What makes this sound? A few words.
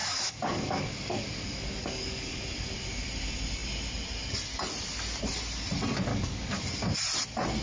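packing machine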